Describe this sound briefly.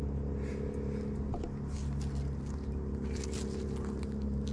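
A steady low droning hum, with short crackles of dry leaves rustling as a hand reaches into the leaf litter towards a mushroom.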